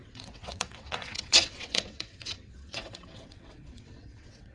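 Hands rummaging through a tangled pile of jewelry: irregular small clicks, clinks and rustles of chains and pieces being pulled apart, the loudest a sharp click just under one and a half seconds in, thinning out over the second half.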